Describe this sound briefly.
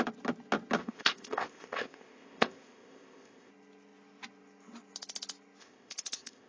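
Hand-assembly sounds of a BMW E30 control arm rebuild: clicks, taps and knocks as metal washers, sleeves and polyurethane bushes are handled and fitted onto the steel control arms.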